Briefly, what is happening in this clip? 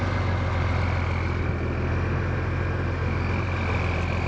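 Oliver farm tractor's engine running steadily while driving.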